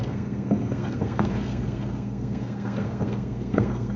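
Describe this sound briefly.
A spatula stirring chopped purslane into lentils in a cooking pot, knocking and scraping against the pot several times, over a steady low hum.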